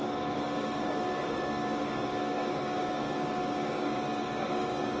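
Airliner cabin noise from a Boeing 737-800's jet engines and airflow, heard inside the cabin: a constant hum with a few steady tones held through it.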